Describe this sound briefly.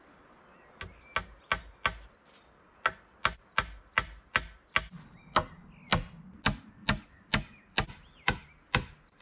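Steel hammer striking a log crossbeam and post, nailing the joint.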